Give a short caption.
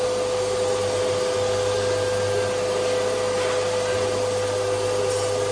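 A CNC cutting machine's oscillating knife working through material, the machine running with a loud, steady drone and a constant mid-pitched hum that doesn't change.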